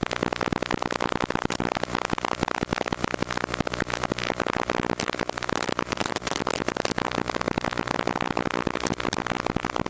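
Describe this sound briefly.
Nighthawk 170 racing quadcopter's motors, heard as a crackling, distorted buzz whose pitch shifts as the quad banks and changes throttle, picked up by the onboard FPV camera's microphone and sent over the analog video link.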